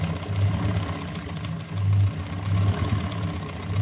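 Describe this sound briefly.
Sewing machine running at stitching speed, its needle drive thrumming in uneven spurts as the hoop is moved to fill an embroidered leaf.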